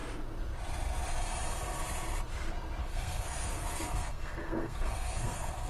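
Black permanent marker drawing long lines on paper: the felt tip rasps across the sheet in several strokes with short pauses between them.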